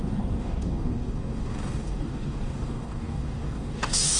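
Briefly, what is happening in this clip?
Scania OmniLink city bus running, its engine a steady low rumble.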